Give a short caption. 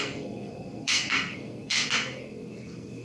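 Three pairs of sharp clicks.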